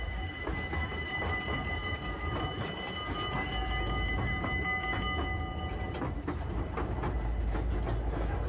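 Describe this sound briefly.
Narrow-gauge steam train running with passengers, heard from an open carriage: a steady low rumble with wheels clicking over the rail joints.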